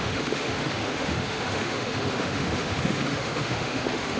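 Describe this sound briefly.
Small rocky stream running over stones and spilling down a short cascade: a steady, even sound of flowing water.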